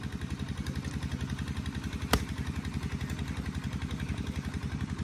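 A small engine running steadily at idle, its even low throb going on throughout. One sharp crack comes about two and a half seconds in.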